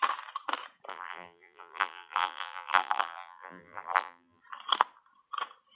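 Hard ice bars coated in matcha powder being bitten and chewed, a run of irregular crisp crunches with short lulls between them.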